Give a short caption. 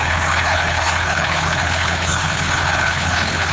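Ford 4000 tractor's three-cylinder engine running steadily while it pulls a disc harrow through ploughed soil.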